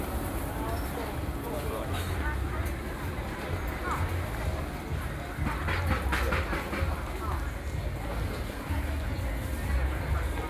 Guǎngzhōu St, Wanhua District - SoundWalk
Taipei City, Taiwan, 3 December 2012